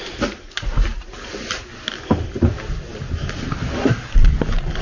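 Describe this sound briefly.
Irregular knocks, thumps and rattles of old wooden doors being handled.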